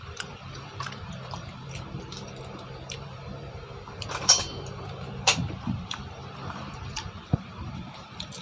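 Mussel shells clicking and clinking against each other and against a metal wok as they are picked out of the broth, with wet slurping and eating sounds; two louder clinks about four and a half and five and a half seconds in.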